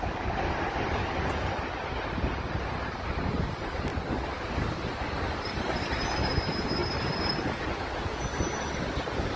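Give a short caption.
Steady wind noise on the microphone over a low, distant rumble from a freight train headed by NR-class diesel locomotives approaching from far down the line.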